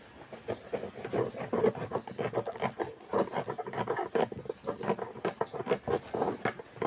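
A kitchen knife hacking and sawing through the lid of a tin can to open it: rapid, uneven metallic scraping and clicks.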